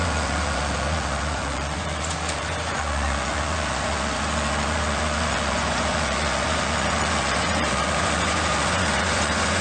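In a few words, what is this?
bulldozer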